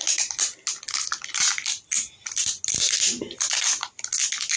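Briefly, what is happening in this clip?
Clear packing tape handled with a few small clicks.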